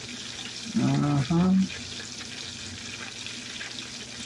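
Chicken wings frying in peanut oil in a cast iron skillet: a steady crackle and sizzle of bubbling oil. About a second in, a person's voice gives a short hum.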